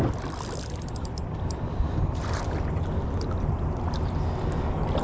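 A small mulloway (jewfish) splashing at the water's surface beside the boat as it is netted, a scatter of short splashes over a steady low rumble.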